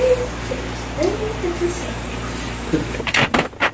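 Steady low hum with a few faint, brief wisps of distant voice, then a handful of sharp knocks near the end as things are handled on a kitchen counter.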